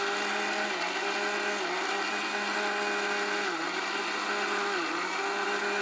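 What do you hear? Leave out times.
A 1600-watt commercial electric blender with a stainless-steel jar runs, grinding ginger, onion and garlic into a paste.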